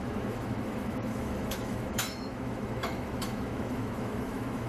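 A metal spatula scrapes and taps on a flat-top griddle about five times, the loudest about two seconds in, as shredded roast pork is spread out to warm. Under it runs a steady low kitchen hum.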